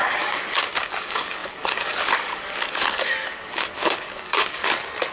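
Plastic shrink wrap crinkling and crackling in irregular sharp snaps as it is torn and peeled off a DVD case.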